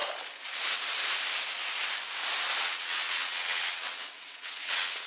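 Thin plastic grocery bags rustling and crinkling as they are handled and rummaged through. The crackly rustle starts just after the beginning and keeps going with small louder surges.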